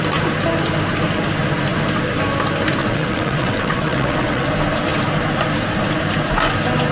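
Pork leg deep-frying in a pot of hot oil under a glass lid: steady sizzling and bubbling with scattered crackles. A few sharp clicks come from the glass lid being handled, twice just after the start and once near the end.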